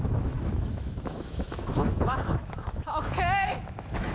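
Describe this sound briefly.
Horses cantering on a sandy dirt track, their hoofbeats mixed with heavy wind rush on the microphone of a camera worn by one of the riders.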